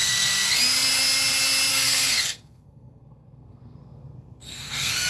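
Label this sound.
power drill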